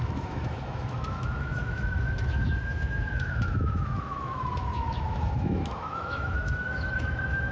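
An emergency-vehicle siren wailing, its pitch sliding slowly up and down several times, over a steady low rumble.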